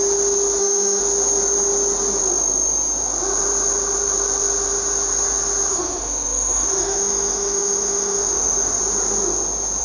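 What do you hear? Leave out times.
UV flatbed inkjet printer's print-head carriage sweeping back and forth over the bed, a steady mechanical whine with a high hiss.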